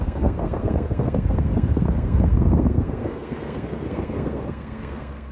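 Wind rushing and buffeting against the microphone at a moving car's open window, with a deep rumble underneath; it fades out about five seconds in.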